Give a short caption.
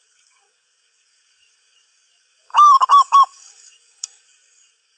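Zebra dove calling: two short bursts of three or four quick arching coos.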